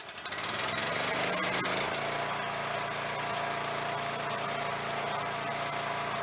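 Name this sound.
pressure washer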